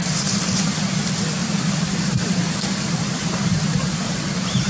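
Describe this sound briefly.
Steady outdoor background hiss with scattered crackles and rustles of dry leaves as long-tailed macaques move over the leaf litter.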